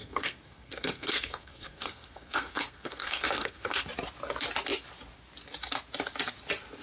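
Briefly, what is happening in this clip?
Crinkly plastic Shopkins packaging being handled and opened: a run of irregular crackles and rustles.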